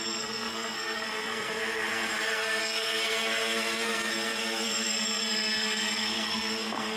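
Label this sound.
tricopter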